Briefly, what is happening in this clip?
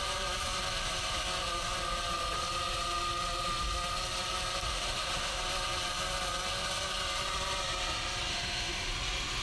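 Multi-rotor camera drone hovering, a whine of several steady pitches that waver slightly.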